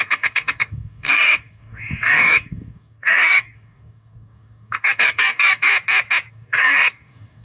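Hunter's duck call blown in mallard-style quacking: a fast, even chatter of short notes, three drawn-out quacks about a second apart, another fast chatter, then one last quack.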